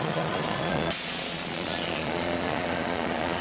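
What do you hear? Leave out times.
An F59PHI diesel-electric locomotive runs close by, a loud steady engine drone with a hum.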